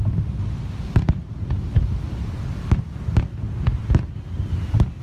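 Aerial firework shells bursting in quick succession: about ten sharp booms, one every half second to a second, over a steady low rumble.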